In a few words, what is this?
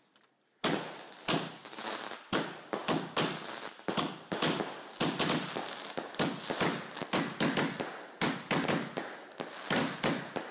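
firework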